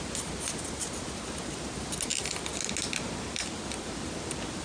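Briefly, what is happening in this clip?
Small plastic model kit parts being handled: sparse, quiet clicks and snips at irregular intervals.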